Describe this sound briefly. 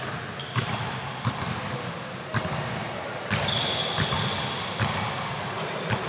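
Futsal ball being kicked and bouncing on an indoor court, a string of sharp thuds, with short high sneaker squeaks on the floor, echoing in a large hall.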